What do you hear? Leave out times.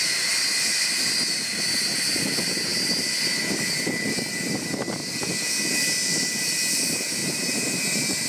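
Boeing 757's twin turbofan jet engines running at low thrust as the airliner taxis onto the runway to warm up for take-off. A steady high whine sits over an uneven, gusty rumble.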